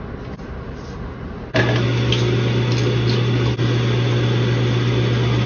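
Bathroom tap running into a sink under a steady low hum, starting abruptly about one and a half seconds in, with a few light clicks of a toothbrush against the sink. Before that, a quiet room with faint rustling of bedding.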